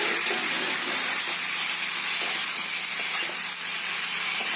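Potato and eggplant pieces sizzling steadily in hot oil and masala in a kadai, with a few light scrapes of a metal spatula as they are stirred.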